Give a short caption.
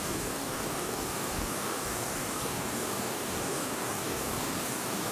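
Steady rushing noise, even and unbroken, with no separate knocks or voices.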